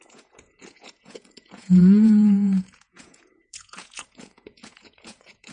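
Close-up chewing of a beetroot salad, with many small crisp crunches throughout. About one and a half seconds in, a woman hums a steady closed-mouth 'mmm' for nearly a second; it is the loudest sound.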